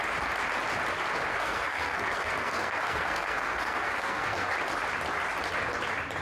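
Audience applauding steadily, a dense patter of many hands clapping, which dies away near the end.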